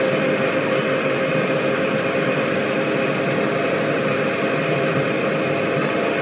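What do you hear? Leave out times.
Electric countertop blender running steadily, grinding red chillies, shallots and garlic into a paste.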